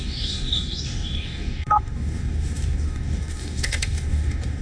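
A songbird singing a quick run of repeated chirps that stops about two seconds in, followed by a short, loud two-tone blip. A few faint clicks come near the end, over a steady low rumble.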